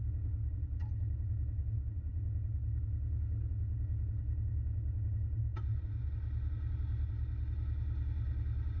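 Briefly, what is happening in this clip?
Side-by-side UTV engine running with a steady low rumble, heard from inside the cab.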